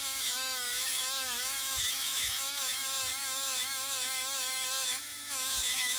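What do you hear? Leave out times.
Small handheld rotary tool running with a brush wheel, its high motor whine wavering in pitch as the spinning brush scrubs the black oxide film off a heated copper ball, with a hiss from the brush on the metal.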